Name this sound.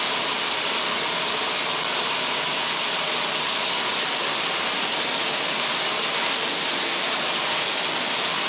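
hair dryer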